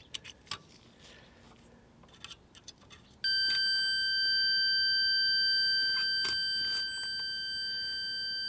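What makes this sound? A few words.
multimeter beeper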